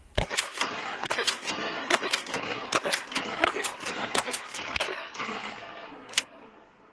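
A 12-gauge Mossberg 590 pump-action shotgun fired rapidly: about seven loud blasts in quick succession. Weaker clacks fall between the blasts, and rolling echo fills the gaps. The echo dies away, broken by two more sharp clacks near the end.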